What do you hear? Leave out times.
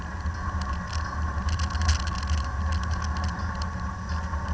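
Land Rover driving along a snowy gravel mountain track: a steady low engine drone, with scattered clicking and crackling from the tyres on packed snow and gravel and from small rattles.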